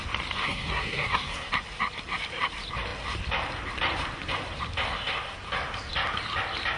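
Dog barking repeatedly, a quick run of short barks, then longer ones from about three seconds in.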